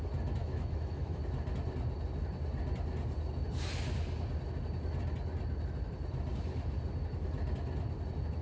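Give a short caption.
BNSF 7876, a diesel-electric locomotive, idling with a steady low rumble.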